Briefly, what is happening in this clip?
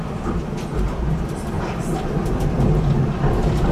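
BN GTL8 articulated tram running on its rails.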